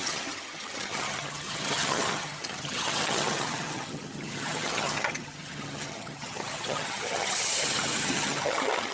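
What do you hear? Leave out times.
Wind blowing over the microphone with lake water lapping, and a few short knocks.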